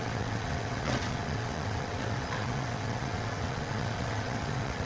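Commercial kitchen exhaust hood fan running: a steady low hum with a constant rush of air. There is a faint clink or scrape about a second in.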